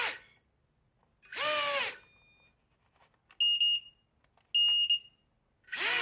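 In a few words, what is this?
quadcopter motor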